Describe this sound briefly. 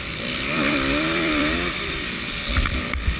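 Motocross bike engine revving up and down over and over as the rider accelerates, shifts and backs off, with wind rushing over a helmet-mounted microphone. Occasional short knocks cut through.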